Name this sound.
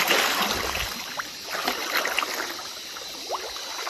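water splashing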